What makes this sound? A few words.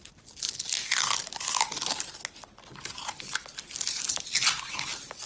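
masking tape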